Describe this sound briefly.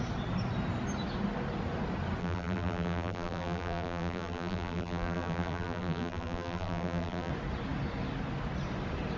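Outdoor ambience: a steady low hum of road traffic with wind on the microphone.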